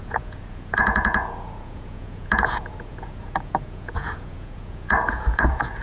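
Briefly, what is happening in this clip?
Scattered sharp clicks and knocks from handling a stopped bicycle and its camera.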